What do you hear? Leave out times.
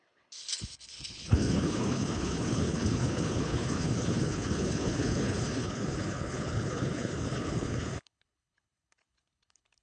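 Backpacking gas-canister stove: a soft gas hiss and a click.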